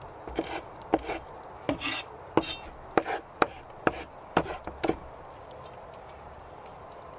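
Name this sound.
cleaver chopping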